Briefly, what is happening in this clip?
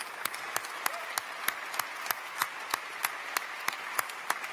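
An audience applauding steadily.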